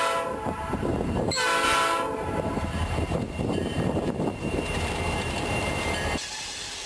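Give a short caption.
Diesel freight locomotive horn sounding a series of blasts as the train approaches a grade crossing.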